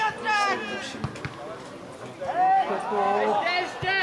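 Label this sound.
referee whistle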